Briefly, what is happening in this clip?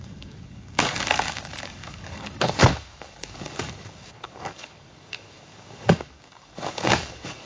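Dry dead wood cracking and snapping as branches and a dead standing tree are broken up by hand, with more than a dozen sharp cracks spread through, and rustling and crunching steps in forest leaf litter in between.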